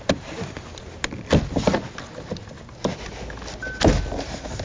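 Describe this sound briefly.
Plastic wiring connectors being unclipped and pulled out of a Ford F-250's power window and door lock switch panel: a series of sharp clicks and knocks.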